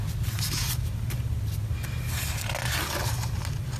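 Hands rubbing and pressing paper planner pages flat, soft rustling and scraping of paper, with a brief louder rustle about two and a half seconds in as a page of the disc-bound planner is turned. A steady low hum runs underneath.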